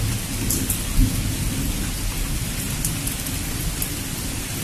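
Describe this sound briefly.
Steady rain falling, with a low rumble of thunder beneath it and scattered fine drop ticks.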